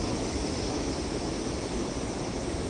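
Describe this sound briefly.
Rubber profile extrusion and microwave vulcanization line running: a steady machine drone with a low hum.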